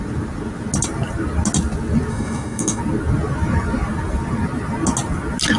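Computer mouse button clicked five times at uneven intervals, each click a quick double tick of press and release.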